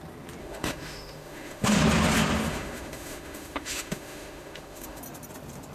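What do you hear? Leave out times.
Wood fire burning under a lidded cooking pot: faint crackles.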